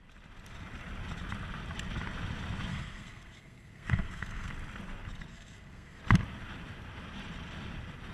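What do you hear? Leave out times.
Mountain bike riding fast down a dry dirt and gravel trail: tyres rolling and crunching over loose ground, with wind rushing on the microphone and several sharp knocks from the bike as it hits bumps and rocks.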